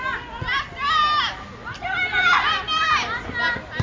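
Girls' high-pitched voices shouting and calling out in short, repeated yells, loudest about a second in and again midway through, during live soccer play.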